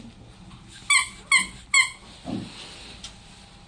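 Squeaker inside a plush dog toy squeezed by hand, giving three short, loud, high squeaks about half a second apart, followed by two softer low thuds.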